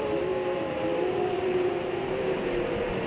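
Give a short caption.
Ground fountain fireworks (flowerpots) spraying sparks with a steady, loud hiss, overlaid by several wavering, siren-like whistling tones that glide up and down.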